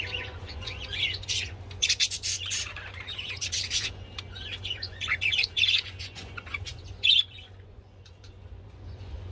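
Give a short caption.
Budgerigars chirping and warbling in repeated bursts.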